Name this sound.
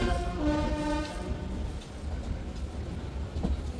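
train horn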